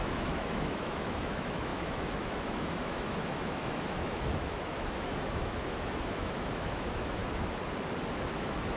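Waterfall: a steady, even rush of falling water on rock, with no breaks or changes.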